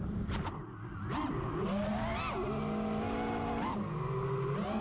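FPV quadcopter's brushless motors whining, the pitch swooping up and down with the throttle. The sound dips briefly about a second in, rises and falls in quick sweeps, holds a lower steady hum for a moment near the end, then climbs again.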